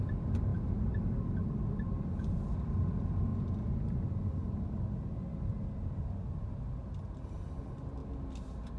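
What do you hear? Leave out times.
Car interior road noise while driving in city traffic.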